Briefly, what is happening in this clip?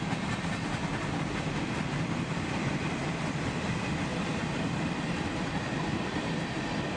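Freight cars (tank cars and covered hoppers) rolling steadily past: the continuous rumble of steel wheels on the rails, with a fast clickety-clack of wheels crossing rail joints.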